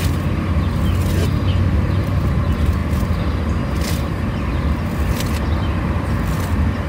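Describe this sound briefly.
Weeds being pulled from grass by hand: a few short, faint crackles as stems and roots tear, over a steady low rumble.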